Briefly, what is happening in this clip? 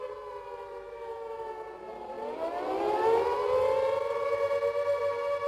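Air raid siren of the kind used in wartime Britain, a two-note wail.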